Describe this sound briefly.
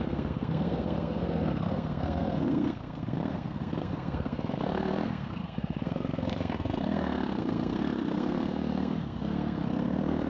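Dirt bike engine running under load on a trail ride, the throttle repeatedly opening and closing so its pitch rises and falls, with a few sharp clicks and scrapes.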